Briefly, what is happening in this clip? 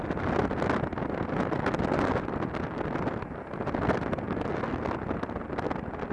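Wind rushing over a helmet-mounted camera microphone on a moving motorcycle, with the engine running underneath.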